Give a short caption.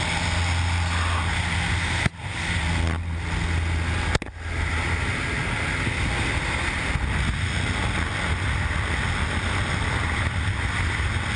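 Loud, steady rush of wind and the plane's engine and propeller through the open door of a small single-engine plane in flight, with wind buffeting the camera microphone.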